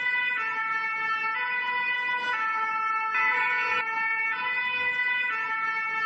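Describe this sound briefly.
French fire engine's two-tone siren (the 'pin-pon'), alternating steadily between two close notes.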